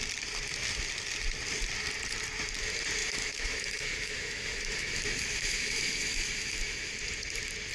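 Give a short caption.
Strong wind of about 30 knots, gusting stronger, blowing over the camera's microphone: a steady rushing hiss full of constant crackling, with occasional louder gusts. A kitesurf kite's nylon canopy is flapping in it.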